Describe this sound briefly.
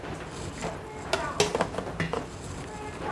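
Scattered light clicks and knocks of kitchen utensils and dishes being handled.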